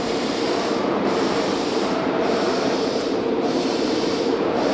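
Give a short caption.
Laser cutting machine cutting aluminium sheet.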